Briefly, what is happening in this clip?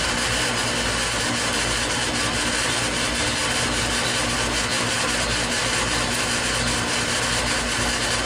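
Steady low mechanical hum, like a motor running, with several constant low tones and no change in level.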